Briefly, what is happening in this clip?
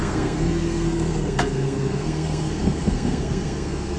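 Forklift tyre handler's engine idling steadily.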